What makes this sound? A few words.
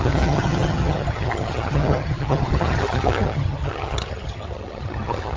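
wind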